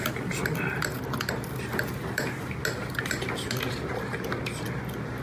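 A metal spoon stirring a drink in a drinking glass, clinking against the glass in light, uneven taps a few times a second.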